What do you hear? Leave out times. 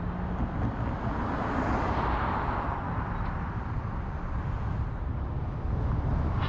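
Road noise of a car being driven through city traffic.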